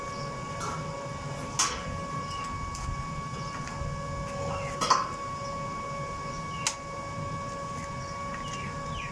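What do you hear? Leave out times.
Steady pitched hum of a stick-welding machine.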